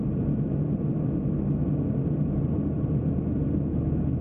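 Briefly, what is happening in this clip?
Steady low drone of an airliner cabin in flight, unchanging throughout.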